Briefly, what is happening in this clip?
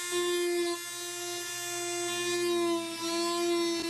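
High-speed handheld rotary tool whining steadily as its cone-shaped bit grinds the edge of a white guitar saddle, shaping a slope. The pitch wavers and dips now and then, with short drops in level.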